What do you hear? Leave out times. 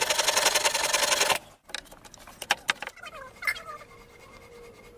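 Handsaw work on wood.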